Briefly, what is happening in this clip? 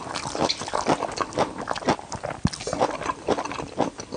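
Close-miked eating of Chapagetti instant black-bean noodles with fried eggs: steady chewing full of small, irregular wet clicks.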